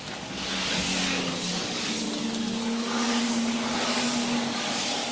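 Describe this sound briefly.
Knocks, clinks and rattles of tools and gear being handled and unloaded from the back of a van.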